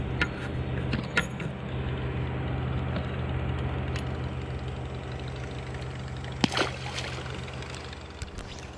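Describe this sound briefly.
A boat motor runs with a steady low hum, over small metallic clicks and rattles of a lure's hooks as a bass is unhooked by hand.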